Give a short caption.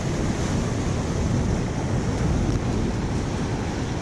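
Ocean surf breaking on jetty rocks, a steady rush of water with wind buffeting the microphone.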